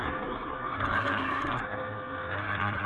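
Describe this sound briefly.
Fiat 55-56 tractor's diesel engine running steadily, heard from the driver's seat, with small rises and falls in loudness as it drives through the field.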